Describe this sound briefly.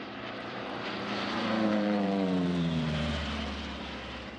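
Republic P-47D Thunderbolt's 18-cylinder Pratt & Whitney R-2800 radial engine and propeller in a close flyby.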